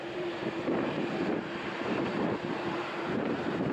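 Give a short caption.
Boeing 787-8's GEnx-1B turbofan engines running as the airliner rolls out along the runway after touchdown: a steady broad jet rush with a steady hum tone running through it.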